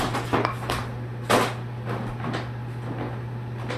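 Several short clicks and knocks, the loudest about one and a half seconds in, over a steady low hum.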